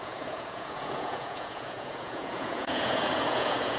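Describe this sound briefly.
Small sea waves washing onto a pebble shore.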